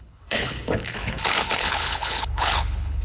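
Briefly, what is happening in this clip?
Ratchet wrench working engine fasteners loose.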